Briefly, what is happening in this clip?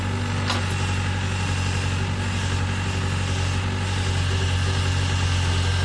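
Compact crawler excavator's diesel engine running steadily under light working load, a deep even hum that swells a little now and then as the arm and bucket dig.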